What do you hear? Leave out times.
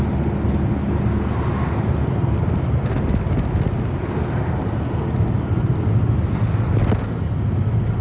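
City bus running, heard from inside the cabin: a steady low engine and road rumble with an occasional knock.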